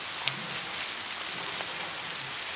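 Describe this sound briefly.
Steady rain-like hiss, with faint muffled voices in the background and a few light clicks.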